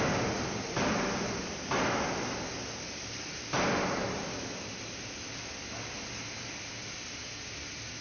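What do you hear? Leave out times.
5-tonne fully hydraulic closed-die forging hammer striking hot metal between its dies.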